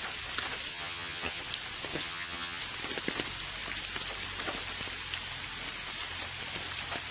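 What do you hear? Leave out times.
Steady rain falling into a puddle of standing water: a constant hiss with scattered individual drops splashing and ticking.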